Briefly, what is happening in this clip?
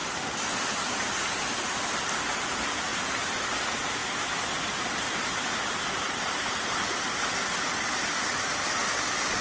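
Waterfall pouring into a rock pool: a steady, even rush of falling and splashing water.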